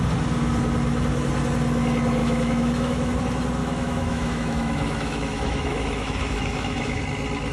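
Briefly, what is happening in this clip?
Diesel engine of a loaded dump truck working hard as it drives up through deep sand, a steady low drone whose pitch shifts a little as the revs change.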